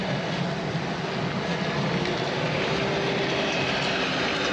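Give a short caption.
A car passing slowly from behind.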